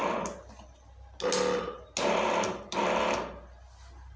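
Electric knapsack sprayer's pump motor switched on in short buzzing bursts of under a second. One burst ends just after the start and three more follow from about one and a half seconds in, each starting with a click.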